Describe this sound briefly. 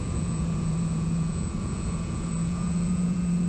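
Electric model airplane motor and propeller running at a steady cruise, picked up by the onboard camera. There is a constant hum, a thin high whine and a rush of wind, and the pitch shifts slightly a couple of times.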